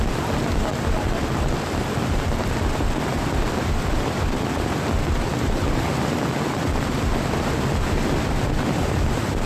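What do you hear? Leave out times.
Steady heavy rain, a dense even hiss, mixed with storm runoff rushing over rocks and debris.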